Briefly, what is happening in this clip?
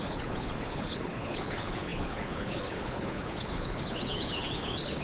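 Outdoor nature ambience.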